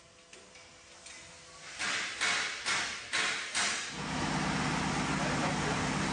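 About five hammer blows, a little under half a second apart. Then, about four seconds in, the Vögele Super 1800-2 asphalt paver's diesel engine starts running steadily.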